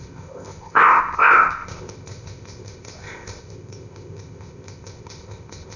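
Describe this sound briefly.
Chihuahua barking.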